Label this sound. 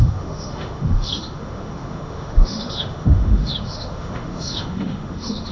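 bird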